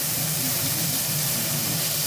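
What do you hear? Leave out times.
Food frying in a hot iron wok.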